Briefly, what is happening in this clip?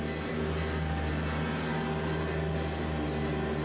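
Hoover U4007 upright vacuum cleaner running steadily on carpet, its motor giving a strong low hum. Over it, an APC BVN900M1 battery backup powering the vacuum on battery sounds a run of short, high, evenly spaced alarm beeps, the sign that the unit is straining under the load.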